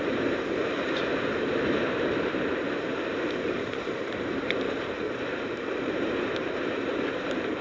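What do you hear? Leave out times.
Enduro quad riding along a dirt track, its engine and the rush of wind and rough ground blended into one steady muffled rushing noise, with a few brief knocks.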